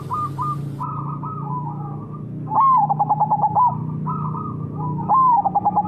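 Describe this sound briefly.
Zebra doves (perkutut) cooing.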